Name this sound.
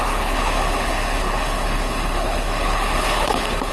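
camera handling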